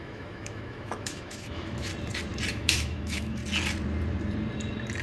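Metal spoon scraping and pressing oily curry-leaf paste in a fine steel mesh tea strainer, to push the oil through. A run of short scrapes and clicks comes in the middle.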